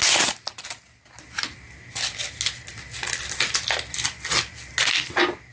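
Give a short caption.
Cardboard-and-plastic blister packaging of HO-scale LED lamp posts being torn and pried open by hand: irregular bouts of tearing and crinkling with short pauses between.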